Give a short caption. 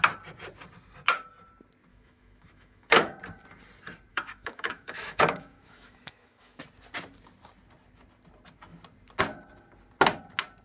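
Black plastic inner door trim of a Panasonic microwave being prised off by hand: irregular sharp plastic clicks and snaps as its clips pop free, in clusters with short pauses, along with knocks and rubbing from handling the door.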